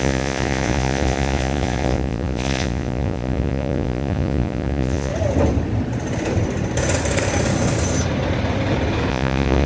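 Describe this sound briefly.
Express train running, heard from on board: a steady rumble with irregular sharp knocks from the wheels on the track.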